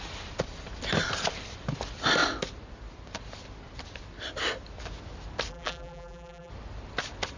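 Books being handled: a few short rustles of pages and paper, with a scatter of sharp light knocks and clicks as books are picked up and set down.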